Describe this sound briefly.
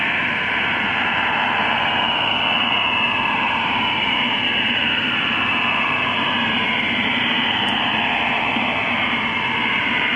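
STANAG 4285 military HF data-modem signal received on shortwave at 6333 kHz: a continuous, even data rush filling the radio's audio band, its texture slowly wavering as the signal fades.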